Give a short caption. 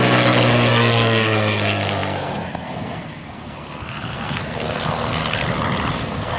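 A Curtiss P-40's V12 piston engine running as the fighter passes.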